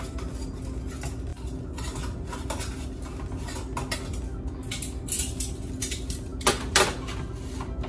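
Metal utensil clinking and scraping against an air fryer basket while chicken pieces are turned, with scattered clinks and a louder double clatter about six and a half seconds in, over a steady low hum.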